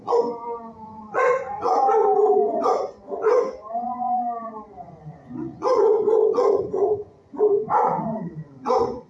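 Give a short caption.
Dogs barking in shelter kennels.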